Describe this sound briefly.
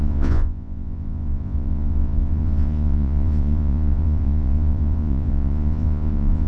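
Vehicle engine idling steadily, heard from inside the cab.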